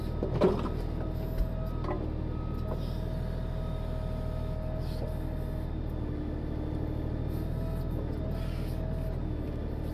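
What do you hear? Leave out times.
Diesel engine of a Kioti DK6010SE tractor running steadily while its KB2485 backhoe digs. A hydraulic whine rises and falls as the boom and bucket work under load. A few sharp knocks of the steel bucket against rock and roots come through.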